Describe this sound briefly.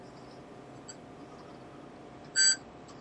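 Maxitronix kit brightness-alarm circuit sounding its 1.5 kHz square-wave tone through its small speaker.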